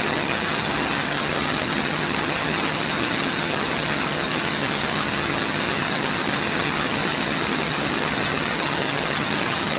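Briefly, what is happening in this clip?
Steady rush of a river waterfall and the white-water rapids below it, unchanging throughout.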